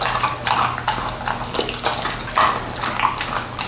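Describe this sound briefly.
Doberman chewing and tearing at a raw turkey breast, a continuous run of irregular bites and smacks.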